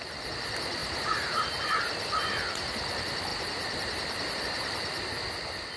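Night-time insect chorus of crickets trilling in a fast, even pulse, with a few short chirps in the first half and one sharp crack about two and a half seconds in. The whole chorus fades in at the start and out near the end.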